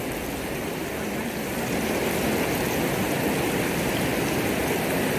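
A river flowing, an even rushing of water that gets slightly louder about two seconds in.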